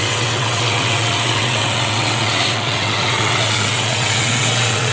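Steady low hum of machinery running without a break, with an even hiss over it.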